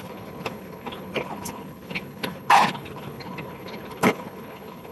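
Sonalika DI 35 tractor's diesel engine idling while its hydraulics turn a reversible two-bottom mouldboard plough over, with metal clanks and knocks from the plough and hitch, the loudest two about two and three-quarter and four and a quarter seconds in.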